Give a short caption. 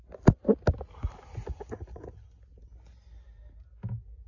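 Hard plastic CGC comic slab being handled and turned over on a tabletop.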